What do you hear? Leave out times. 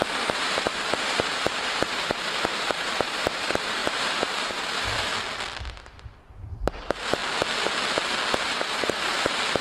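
A 67-shot consumer firework cake (Epic Fireworks VIP) firing, its shells bursting into dense crackling stars.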